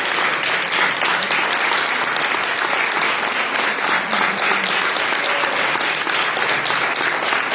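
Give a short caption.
Concert audience applauding steadily, a dense mass of clapping hands.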